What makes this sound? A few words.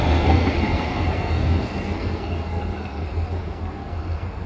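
electric train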